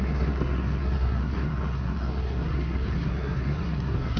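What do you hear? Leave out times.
An engine running steadily at a constant speed.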